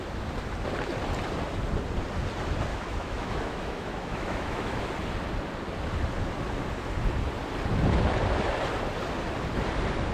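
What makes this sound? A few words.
ocean surf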